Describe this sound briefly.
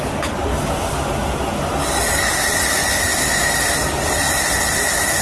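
Lightweld handheld laser welder fusion-welding 6000-series aluminum plate without filler wire.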